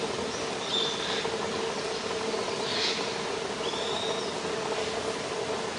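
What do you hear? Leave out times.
Outdoor ambience: small birds giving scattered short chirps and calls over a steady low hum.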